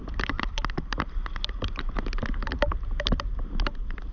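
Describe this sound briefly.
Rain falling on the sea, the paddleboard and the camera housing: a dense run of irregular small taps, with water splashing from paddle strokes, over a steady low rumble.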